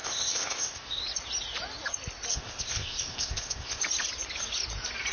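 Red-necked tanager (saíra-militar) singing: repeated short phrases of rapid, very high, thin notes.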